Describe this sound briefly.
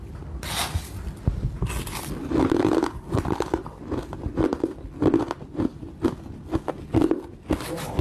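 Crushed ice being bitten and chewed close to a clip-on microphone.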